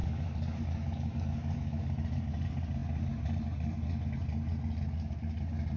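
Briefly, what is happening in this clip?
Chevrolet Nova SS engine idling with a steady, deep, loud note as the car creeps up a loading ramp under light throttle.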